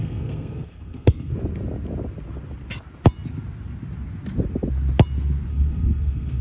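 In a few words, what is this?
soccer ball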